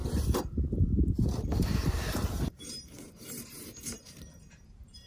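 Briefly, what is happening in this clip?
Fillet knife slicing and scraping through raw fish fillets on a rubber cleaning mat, a rasping, rubbing sound in short strokes.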